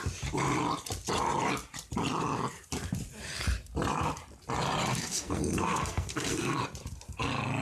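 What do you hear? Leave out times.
A puppy growling in repeated short bursts while tugging on a rope toy: play growling in a game of tug-of-war.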